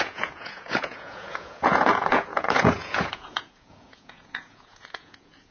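Plastic packaging crinkling and rustling in a run of sharp little crackles, loudest and busiest about one and a half to three seconds in, then dying away to a few faint ticks.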